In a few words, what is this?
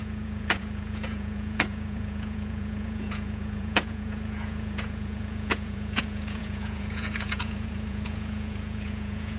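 wheel loader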